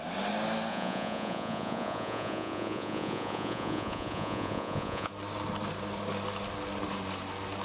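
Sun Joe cordless electric lawn mower switched on, its motor and blade quickly spinning up and then running with a steady hum as it is pushed over grass. The hum dips briefly with a click about four and a half seconds in.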